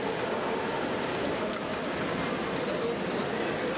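Heavy rain of large drops pouring down steadily on the street, a loud even hiss with the wet swish of city traffic mixed in.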